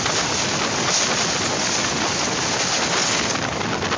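Loud, steady rushing of wind and running noise at an open window of a moving passenger train as another train passes close alongside; the high hiss eases about three and a half seconds in as the passing coaches clear.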